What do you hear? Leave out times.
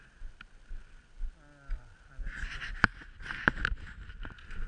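Skate skis swishing stroke after stroke over groomed snow, with ski poles clicking as they plant and wind rumbling on the camera microphone.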